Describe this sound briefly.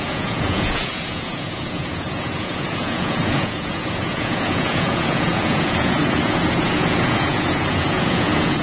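Open-type reciprocating refrigeration compressor of an air blast freezer and its large electric drive motor running steadily, a constant mechanical hum under an even hiss.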